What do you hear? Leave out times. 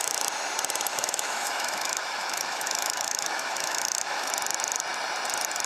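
Hammer blows on hot steel bar stock at an upright steel anvil block, coming so fast and close together that they run into one continuous, dense metallic clatter.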